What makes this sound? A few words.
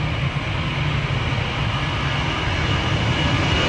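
airliner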